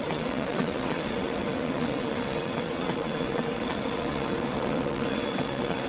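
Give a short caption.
Virgin Trains Class 390 Pendolino electric train running slowly past.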